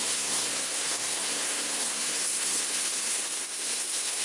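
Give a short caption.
Butter sizzling in a hot nonstick frying pan.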